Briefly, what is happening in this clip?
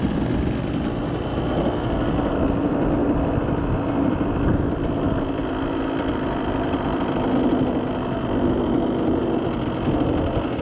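Off-road vehicle engine running steadily while it drives a trail, its note rising and falling a little with the throttle.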